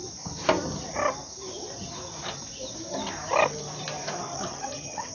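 A few faint, short chirps from meerkats, about a half, one and three and a half seconds in, over a steady high hiss.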